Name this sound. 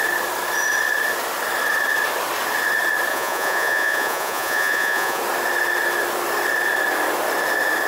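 cricket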